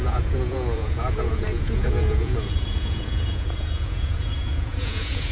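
Steady low rumble of a car moving slowly in heavy traffic, heard from inside the cabin, with quiet talk over it. A short hiss comes about five seconds in.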